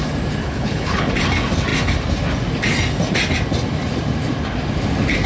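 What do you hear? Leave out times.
Freight train of cement hopper wagons rolling past: a steady rumble with repeated clacks of the wheels over the rail joints.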